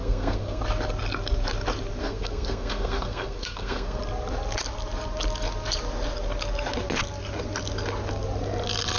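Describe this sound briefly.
Close-miked chewing of sweet corn on the cob, with many small wet mouth clicks.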